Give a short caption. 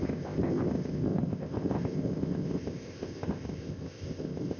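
Vehicle engine running steadily at low road speed, a continuous rumble.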